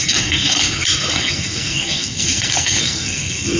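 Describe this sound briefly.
A slaughtered chicken being plucked by hand: scattered sharp rips and crackles as the feathers are pulled out.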